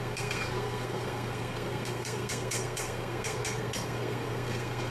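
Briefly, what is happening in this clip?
Metal slotted spoon clinking against metal while lifting fried pakoras.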